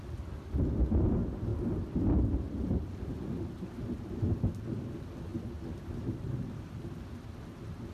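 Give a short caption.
Heavy rain falling steadily with thunder rolling over it several times.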